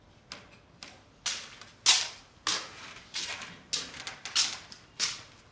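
A series of sharp clicks or taps, faint at first and then coming evenly about every two-thirds of a second, the loudest a little over one and a half seconds in.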